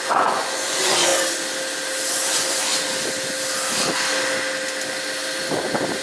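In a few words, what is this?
wind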